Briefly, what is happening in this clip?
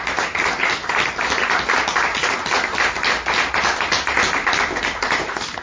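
Audience applauding.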